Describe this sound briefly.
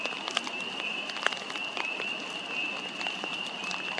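A continuous high-pitched pulsing animal chorus, with many scattered sharp clicks throughout.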